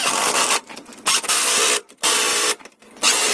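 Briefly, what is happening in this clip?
A truck wheel being mounted on its hub.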